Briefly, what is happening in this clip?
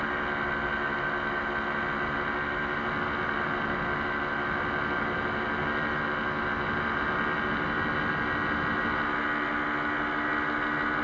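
A paramotor's engine and propeller running steadily at cruise power in flight.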